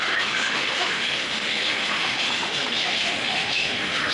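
Many birds chirping and calling at once, a dense overlapping chatter of short high calls.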